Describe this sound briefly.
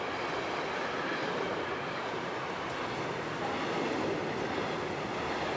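Intermodal freight train of pocket wagons carrying semi-trailers rolling past close at speed, with a steady rumble and clatter of wheels on the rails.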